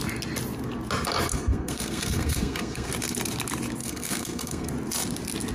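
Trading cards being handled and flipped through by hand: light rustling and clicking of card stock, with a few brief louder scrapes.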